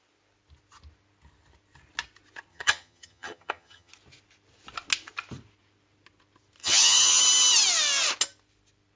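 Cordless drill/driver running the case screws into a DeWalt battery pack: one whine of about a second and a half that drops in pitch as the motor stops, then a second short burst near the end. Before it, light clicks and knocks of the plastic battery case being handled.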